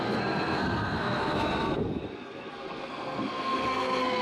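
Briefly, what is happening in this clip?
Lastochka (Siemens Desiro ES2G) electric train coming in to a platform. Its traction drive gives a whine of several tones that slowly fall in pitch as the train slows, over the rumble of wheels on rail.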